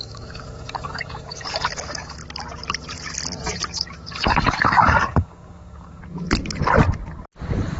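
Muddy river water gurgling and sloshing around a camera held at the surface beside a moving wooden longboat, with the boat's motor droning low and steady underneath. Two loud splashes come about four and a half and six and a half seconds in, as the camera dips into the water. Near the end the sound cuts briefly, then turns to wind rushing over the microphone.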